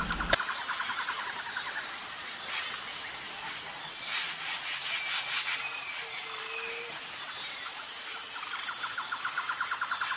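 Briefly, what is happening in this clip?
Birds singing short repeated trills and chirps over a steady pulsing insect buzz.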